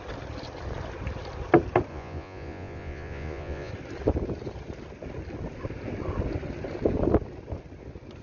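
Wind buffeting the microphone as a trekking bicycle rolls along the wooden deck boards of a pier. A few sharp knocks and rattles come through: a pair about one and a half seconds in, one midway, and a cluster late on.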